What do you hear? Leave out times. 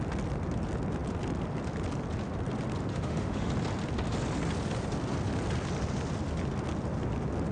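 Deep, steady roar of a violent F5 tornado's winds, loud and unbroken throughout.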